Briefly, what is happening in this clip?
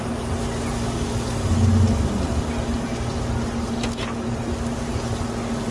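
A steady mechanical hum over a constant rushing noise, with a couple of faint clicks.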